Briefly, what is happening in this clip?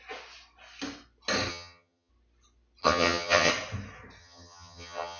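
Dishes being washed by hand in a stainless steel sink.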